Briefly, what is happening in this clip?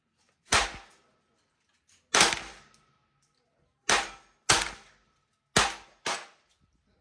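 Ruger PC Carbine 9mm rifle firing single shots, about nine in all.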